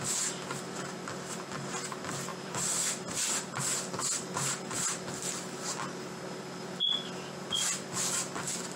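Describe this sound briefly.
Hands rubbing and pressing a plastic window-cling decal flat onto a stretched canvas, a run of short brushing, scraping strokes as the bubbles and creases are pressed out.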